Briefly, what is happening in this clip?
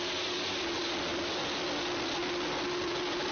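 Motorcycle engines held at steady high revs as the bikes circle the vertical wooden wall of a well of death, very loud with a constant drone.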